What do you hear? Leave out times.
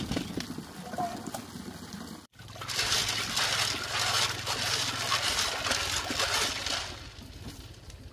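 Small freshwater snails being washed by hand in a metal pot of water: shells rattling and clicking against each other and the pot, with water sloshing and pouring, in a few long bursts and the odd sharp click.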